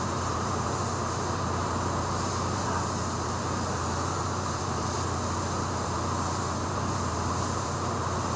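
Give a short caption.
Steady, loud machinery din with a constant low hum and an even hiss above it.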